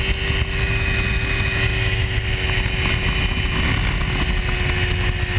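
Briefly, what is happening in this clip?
Ultralight airplane's engine and propeller running steadily in cruise flight, a constant drone with a steady tone, mixed with heavy wind rush in the open cockpit.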